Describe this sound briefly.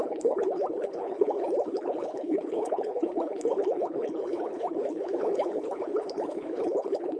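Continuous bubbling water: a dense, steady fizz of many small bubbles that never lets up.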